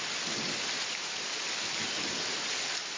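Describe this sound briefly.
Heavy rain pouring steadily onto trees, grass and pavement in a subtropical downpour, with several low rumbles rising out of it.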